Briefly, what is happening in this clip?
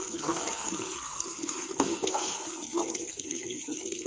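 Tap water pouring in a stream into a plastic bucket, splashing steadily as it fills.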